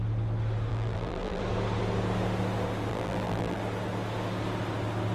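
GMC Sierra pickup truck's engine running with a steady low hum as the truck moves slowly at low speed. The engine noise grows fuller from about a second in.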